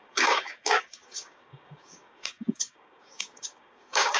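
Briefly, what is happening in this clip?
Handling noise: a series of sharp clicks and short clatters from objects being picked up and set down on a wooden tabletop.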